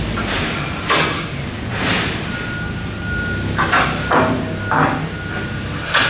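Metal dock board on its roll-on wheel attachment being rolled and steered across a concrete floor by its handle. A low rumble runs under a series of about seven sharp metal clanks and knocks, the loudest about a second in and near the end.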